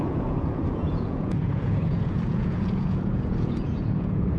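Steady low rumble of riding noise from a handlebar-mounted action camera on a moving mountain bike: wind on the microphone and the tyres rolling over dirt and asphalt.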